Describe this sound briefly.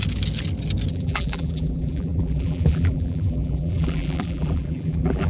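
A small bass splashing at the surface on a jerkbait as it is lifted from the water beside a kayak. Scattered light clicks and knocks from the rod, line and hull follow, over a steady low hum.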